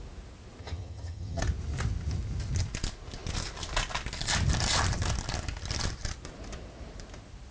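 Hands tearing open the foil wrapper of a 2017 Rookies & Stars football card pack: a run of crinkling and crackling that starts about half a second in, is loudest around the middle and dies down near the end.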